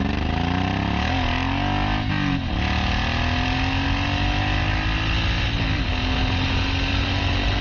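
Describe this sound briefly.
Suzuki Boulevard M109R's large V-twin idling with an even pulse.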